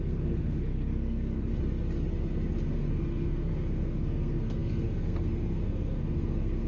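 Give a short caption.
Truck engine idling steadily, heard from inside the cab.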